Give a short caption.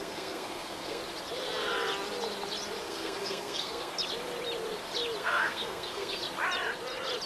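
Outdoor field ambience: birds chirping and calling throughout, with lower wavering sounds that may be calls or insect buzz, and bees buzzing among the flowers.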